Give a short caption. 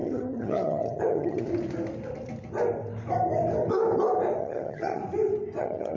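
Dogs barking and yelping in a shelter kennel block.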